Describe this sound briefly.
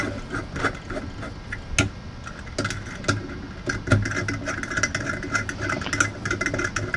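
Screwdriver driving the screws of a chrome tub and shower escutcheon plate: many small metallic clicks and scrapes of the tool against the screws and plate.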